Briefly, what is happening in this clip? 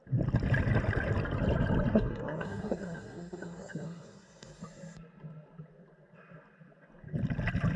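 Scuba diver breathing through a regulator underwater.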